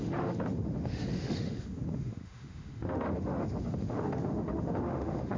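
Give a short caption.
Footsteps on a muddy field track with wind rumbling on the phone's microphone. The sound is loud in long stretches, with short quieter breaks.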